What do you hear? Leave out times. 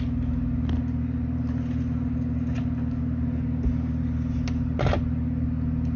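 Wire stripper and fingers working small insulated wires.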